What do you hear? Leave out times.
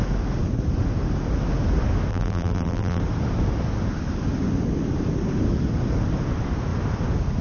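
Loud, steady rush of airflow buffeting a camera mounted outside a Pipistrel Virus SW 100 light aircraft in flight: wind noise on the microphone.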